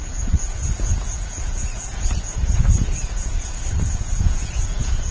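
High-pitched insect chorus, a steady buzz pulsing about five times a second, over an irregular low rumble.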